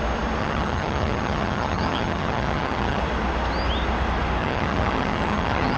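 Distant electric train approaching, a steady even rumble and hiss. A small bird calls three times over it, each call a quick pair of short rising chirps.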